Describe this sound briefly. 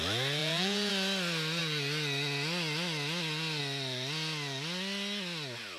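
Two-stroke chainsaw cutting into a large poplar's trunk.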